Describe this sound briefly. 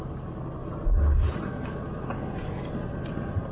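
Jeep driving on an off-road trail.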